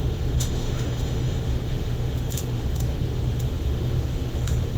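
A few small, scattered clicks as fingers work at a lip gloss and its packaging, trying to get it open, over a steady low background hum.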